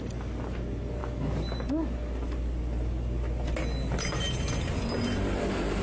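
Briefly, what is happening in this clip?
Scattered clicks and clinks.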